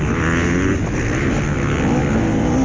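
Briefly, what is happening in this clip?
Motocross bike engine heard from on board, revving hard through the gears: its pitch climbs, steps and falls again several times as the rider accelerates, shifts and rolls off. A steady noisy rush runs underneath.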